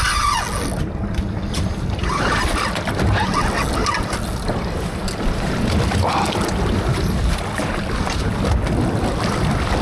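A boat's engine running steadily with a low drone, with wind buffeting the microphone and water noise around the hull.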